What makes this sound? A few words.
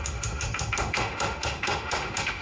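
hammer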